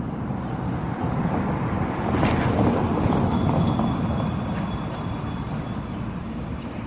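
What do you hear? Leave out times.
Street traffic: cars running and idling in a slow line.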